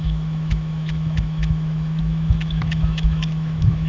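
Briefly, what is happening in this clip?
A steady low hum with irregular wind rumble on the microphone, and scattered sharp clicks throughout.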